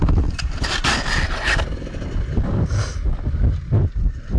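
Loud vehicle rumble with repeated knocks and clatter, and a hissing rush between about a half and one and a half seconds in.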